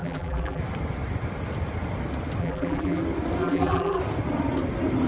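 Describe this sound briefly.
Low road rumble inside a moving car's cabin.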